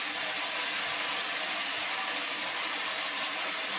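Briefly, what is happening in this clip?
Band sawmill running steadily as its blade cuts lengthwise through a large log: a continuous hiss over a steady machine hum.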